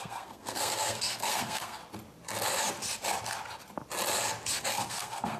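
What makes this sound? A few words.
knife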